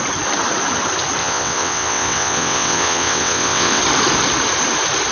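Floodwater running across flooded rice paddies: a faint, steady rushing that swells slightly about four seconds in.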